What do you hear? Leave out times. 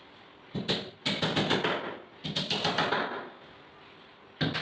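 Hammer driving 1-inch headed nails through a 6 mm plywood back panel into a wardrobe frame.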